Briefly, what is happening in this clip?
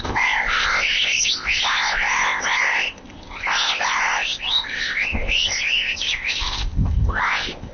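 A flock of house crows cawing, many harsh calls overlapping almost without pause.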